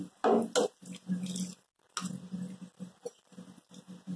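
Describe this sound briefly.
Metal slotted spoon stirring and scraping against a steel pot of water with yam pieces, in three short bursts.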